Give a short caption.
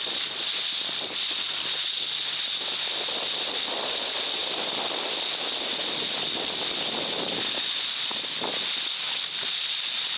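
Steady loud rushing of wind and water heard from a boat moving over choppy water.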